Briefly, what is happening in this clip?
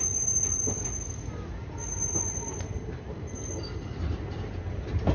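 Passenger train running along the track, heard from an open carriage door: a steady low rumble of wheels and carriage, occasional clicks over rail joints, and a thin high squeal that comes and goes, as the train draws into a station.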